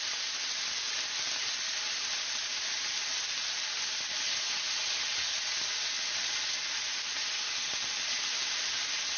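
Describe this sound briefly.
Thin slices of New York strip loin steak sizzling steadily in oil in a nonstick frying pan.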